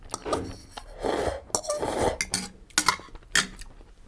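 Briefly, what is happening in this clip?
Metal spoon and fork clinking and scraping against a ceramic bowl while scooping chicken thukpa noodle soup, in a string of sharp clicks. Close-miked eating sounds fill the gaps.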